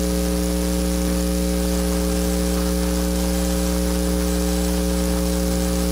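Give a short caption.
Steady electrical mains hum with a faint hiss on an idle audio feed. It is a low, unchanging buzz made of several steady tones, with nothing else heard.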